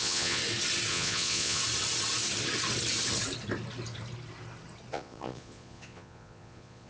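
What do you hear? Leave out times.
Water running in the bathroom.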